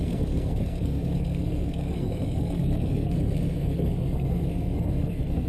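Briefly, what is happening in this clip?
Scottish Aviation Bulldog's four-cylinder Lycoming engine and propeller running steadily at low taxi power, heard from inside the cockpit.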